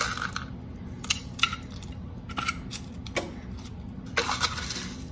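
Hands crumbling Cinnamon Toast Crunch cereal and sprinkling the pieces over paper cupcake liners: a brief crinkle at the start, then scattered light crackles and clicks.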